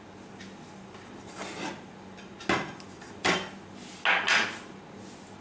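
Dishes knocking and clinking as a plate of sliced vegetables is handled and set down beside a wooden cutting board: a soft rustle, then four sharp knocks, the last two close together.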